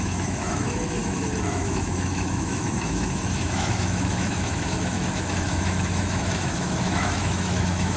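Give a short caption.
Kubota DC-68G tracked combine harvester running steadily as it cuts paddy rice, its diesel engine hum slowly growing louder as the machine comes closer.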